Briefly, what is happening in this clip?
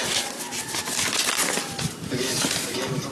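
Crinkling and rustling of cardboard and packing material as a shipping box is handled and opened, in irregular short bursts.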